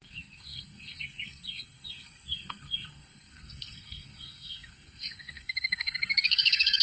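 Birds calling: short scattered chirps, then a fast buzzy trill that swells to its loudest over the last few seconds, over a low, steady rumble.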